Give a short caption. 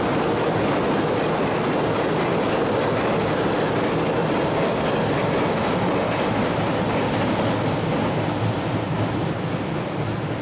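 Container wagons of a long freight train rumbling and clattering steadily across a steel girder railway bridge.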